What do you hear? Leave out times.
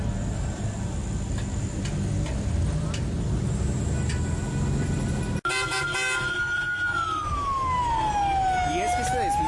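Old cars driving slowly past in a street parade, their engines rumbling low under the voices of onlookers.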